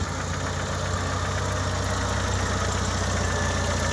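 A 1985 Pontiac Fiero 2M4's 2.5-litre four-cylinder engine idling steadily, slowly growing louder.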